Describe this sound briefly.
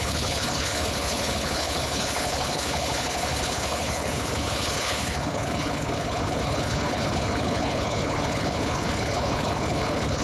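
Stationary single-cylinder diesel engine running steadily, driving a homemade circular saw as a timber plank is ripped lengthwise.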